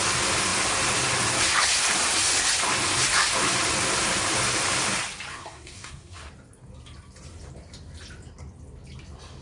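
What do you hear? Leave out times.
A strong jet of water from a tap splashing into a metal basin full of water, a steady rushing splash.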